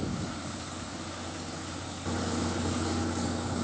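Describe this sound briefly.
Steam locomotive D51 498 standing at a platform.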